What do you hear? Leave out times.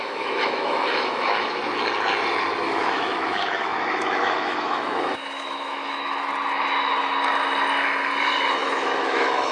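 Vintage piston-engined propeller aircraft flying past.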